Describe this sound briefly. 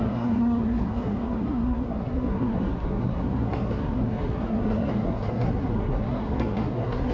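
Railway station sound: a steady electric hum from a standing Shinkansen, with a train rolling across the yard tracks below.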